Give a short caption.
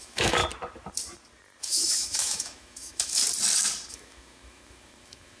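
Roll of window screen mesh being unrolled and pushed across a screen frame: several short bursts of rustling and scraping.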